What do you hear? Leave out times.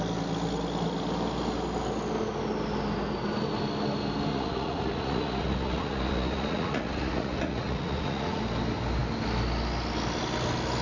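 Heavy-haulage diesel trucks hauling oversize loads past, engines running under load.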